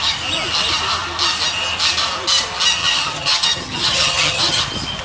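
Many birds calling over one another, with honking and chattering calls packed close together, over a steady low rumble.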